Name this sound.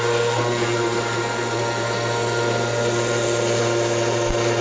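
CNC router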